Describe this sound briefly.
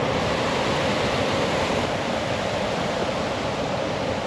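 Steady rushing of Shiraito Falls, a wide, low curtain of water spilling down a rock face.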